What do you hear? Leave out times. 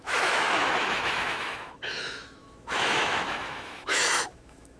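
A man's heavy, exaggerated breathing, put on to act nervous.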